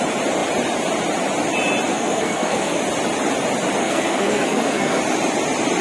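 Fast-flowing floodwater rushing and churning across a road, a steady, unbroken rush of water.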